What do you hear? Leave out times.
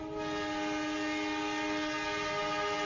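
Diesel locomotive's air horn sounding one long, steady chord of several tones as the train approaches.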